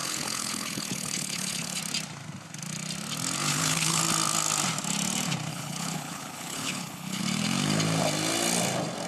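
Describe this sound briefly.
Honda ATC200X three-wheeler's single-cylinder four-stroke engine revving up and down again and again as it spins donuts on snow and ice.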